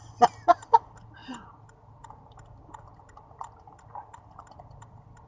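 Three sharp clicks in quick succession about half a second in, then faint sips and swallows as a man drinks from a bottle, over a low steady hum inside a car cabin.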